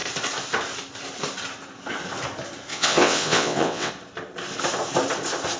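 Paper sheets rustling and shuffling as they are sorted and picked up, with irregular light knocks of things being handled on a bench top.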